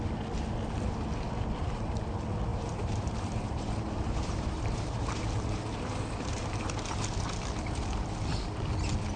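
Wind buffeting the microphone of a camera riding on an electric bike, a dense low rumble, with scattered crackle from the tyres on dry dirt. A faint steady hum, likely the e-bike's motor, runs under it and steps up in pitch about halfway.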